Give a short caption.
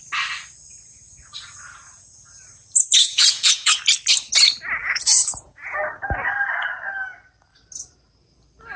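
Fowl calling.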